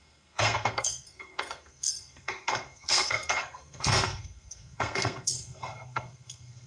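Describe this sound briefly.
Knocks and clatters of a terracotta clay pot being handled and set on a gas stove's grate.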